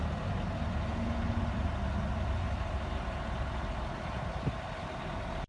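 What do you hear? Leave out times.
Caterpillar 140H motor grader's diesel engine idling steadily, with a few brief knocks over it.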